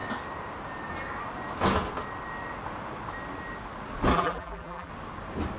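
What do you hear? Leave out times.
Tram at a stop.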